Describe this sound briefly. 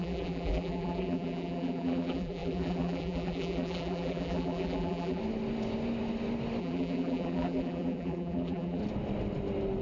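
Fiat Seicento's 1.4 16v T-Jet turbo four-cylinder engine heard from inside the cabin: it runs at a steady pitch.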